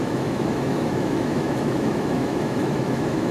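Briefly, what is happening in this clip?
Airliner cabin noise inside an Airbus A320-232 during its descent: the steady rush of air and the hum of its IAE V2500 turbofan engines, heard from a seat beside the wing, with a thin steady high tone running above it.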